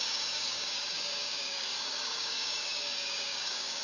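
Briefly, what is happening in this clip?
VEVOR MD40 1100 W magnetic drill running a 12 mm annular cutter through about 10 mm thick steel plate.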